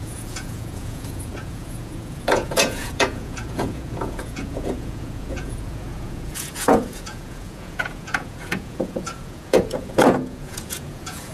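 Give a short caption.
Small brass fittings clicking and tapping against metal as they are handled and fitted onto model steam boilers by hand. The clicks are scattered.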